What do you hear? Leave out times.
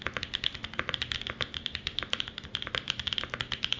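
Mode 80 mechanical keyboard with lubed Holy Boba franken switches, an FR4 plate and GMK Rudy keycaps, typed on quickly and steadily: a continuous stream of key clacks with a few brief pauses.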